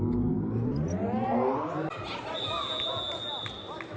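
A drawn-out voice sliding in pitch from the edit's soundtrack, cut off about two seconds in. Then arena sound: wrestling shoes squeaking on the mat, with a steady high whistle through the last second and a half.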